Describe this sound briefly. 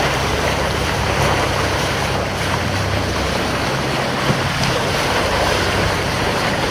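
Wind buffeting the microphone over rushing sea water.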